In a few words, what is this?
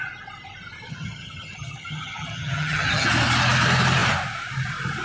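cat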